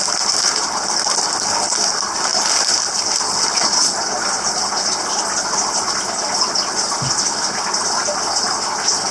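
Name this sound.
plastic bag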